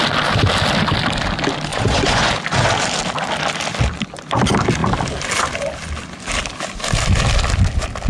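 Water splashing and slapping against a stand-up paddle board moving under a small sail in strong wind, with wind rumbling on the microphone, heaviest near the end.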